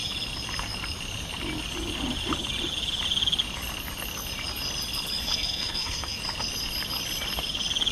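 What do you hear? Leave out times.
Night insects, crickets and bush crickets, trilling in repeated pulsed bursts at several pitches.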